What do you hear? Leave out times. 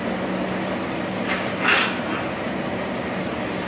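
A spot welding machine with its water cooling running gives a steady hum. A few sharp clanks come as the welding gun and sheet are handled.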